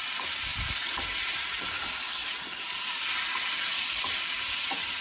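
Diced raw chicken and vegetables sizzling in hot oil in a pan as a wooden spatula stirs them, with light knocks and scrapes of the spatula against the pan every second or so.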